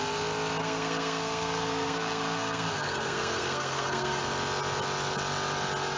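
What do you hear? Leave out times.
Car doing a burnout.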